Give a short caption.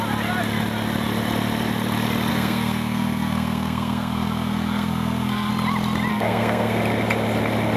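Motorcycle engine running steadily at cruising speed, mixed with wind and road noise.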